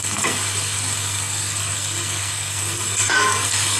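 Onion-tomato masala sizzling steadily in a non-stick pan as fried chicken pieces go in, with a short knock at about half a second and a loud clatter of the wooden spatula against the pan a little past three seconds in.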